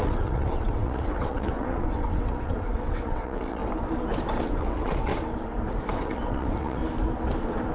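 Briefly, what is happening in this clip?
Bicycle riding noise: a steady rumble of tyres and wind with frequent small rattling clicks and a few steady low hums.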